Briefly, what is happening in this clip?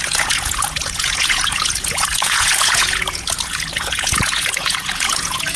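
A crowd of catfish splashing and thrashing in the shallows while feeding: a continuous wet splashing full of small slaps, swelling louder several times.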